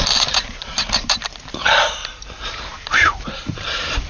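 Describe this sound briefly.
A person breathing hard.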